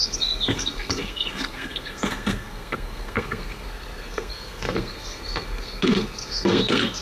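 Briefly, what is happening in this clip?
Birds chirping over quiet outdoor ambience.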